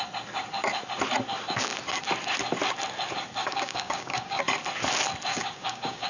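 Battery-powered TrackMaster toy engine running along plastic track: a faint steady motor hum with irregular clicks and rattles from the wheels and carriages.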